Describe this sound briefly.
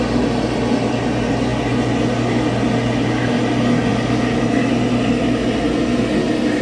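Steady low hum with an even hiss, from a running machine such as an appliance or fan.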